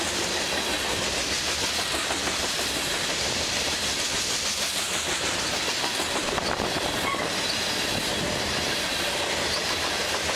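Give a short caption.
Freight cars of a passing train rolling by close at hand. Their steel wheels rumble and clack over the rail joints in a rhythm that repeats as each car goes past.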